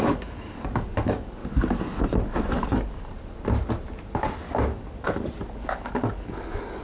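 Packaging being handled: irregular knocks, scrapes and rustles as items are lifted out of a molded pulp tray in a cardboard box.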